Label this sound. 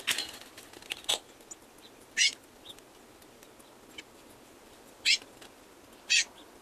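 bird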